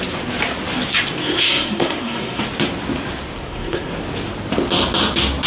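Light scattered clicks and taps of a puppy's claws on a hard wooden floor, then a quick run of four sharper, louder clicks about four and a half seconds in.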